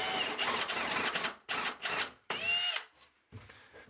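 Cordless drill spinning a countersink bit into a bathtub's mounting flange. It runs in several short pulses, the motor whine rising and falling with each, and stops about three seconds in.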